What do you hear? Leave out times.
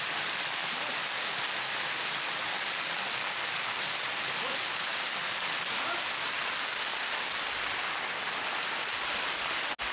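Steady rush of water from several spouts of a shrine waterfall pouring into a shallow pool below a rock face.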